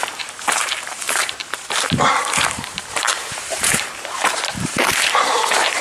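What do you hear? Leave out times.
Footsteps of a person walking, heard as irregular knocks and scuffs.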